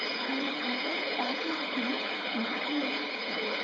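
Trans World Radio shortwave broadcast on 11635 kHz heard through a communications receiver: a faint voice talking under a steady rush of static and hiss, the weak signal of distant shortwave reception.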